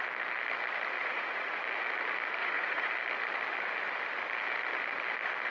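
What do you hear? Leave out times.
Steady hiss of television static, even and unchanging throughout.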